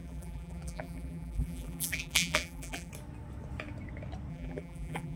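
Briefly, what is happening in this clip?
Small dog chewing and nibbling at something on a rug: scattered soft clicks.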